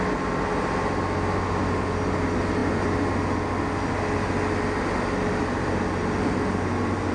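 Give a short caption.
Heavy truck's diesel engine running steadily with a low hum while driving, mixed with road and wind noise picked up on the outside of the cab.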